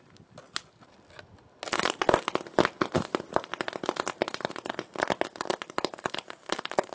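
Rapid, dense crackling and popping of a high-current DC arc from a copper rod fed by four lead-acid batteries in series, as it burns through a motherboard and sets it on fire. A short burst at the very start, then it runs thick from about one and a half seconds in until just before the end.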